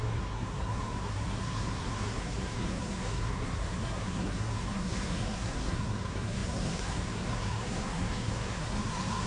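Twin Volvo Penta D4 270 hp diesel engines on IPS drives running steadily under way, heard from the helm inside the cabin, with a steady low drone and the rush of wind and water. A thin, steady high tone runs over it.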